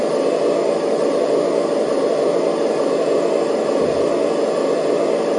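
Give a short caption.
Hydraulic RC excavator, a Kabolite model of the Liebherr R 970 SME, running with a steady whirring noise as it moves its arm.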